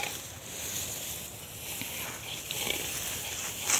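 Dry, ripe wheat stalks rustling faintly as they are cut by hand, with a few soft irregular crunches over a steady high hiss.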